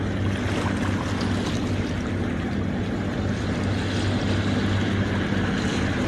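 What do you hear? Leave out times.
Small sea waves lapping and splashing against shoreline rocks, with a few slightly louder splashes, over a steady low motor hum.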